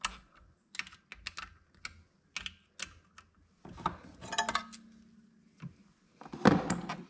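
Socket ratchet clicking in short runs as the power valve bolts are snugged down by hand, not torqued. A louder clatter of metal comes about six and a half seconds in.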